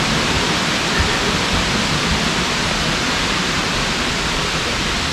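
Steady, unbroken rush of running water.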